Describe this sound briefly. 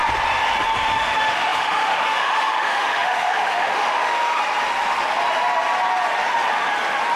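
Audience applauding steadily after an a cappella quartet performance, with some voices calling out in the crowd.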